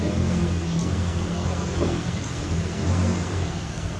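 A low engine hum, swelling twice and easing off, with a faint click about a second in.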